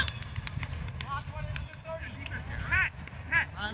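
Distant shouts and calls of flag football players across an open field, coming in short bursts a few times, over a low steady rumble.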